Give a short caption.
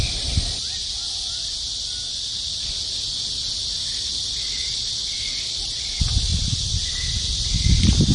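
A steady, high-pitched chorus of insects singing without a break.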